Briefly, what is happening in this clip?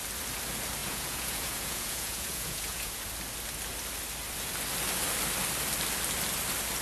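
Sleet, rain mixed with wet snow, falling steadily on garden shrubs, leaves and ground.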